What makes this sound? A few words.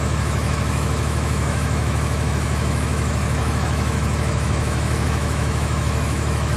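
hydraulic baler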